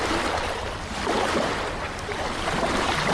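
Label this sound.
ocean waves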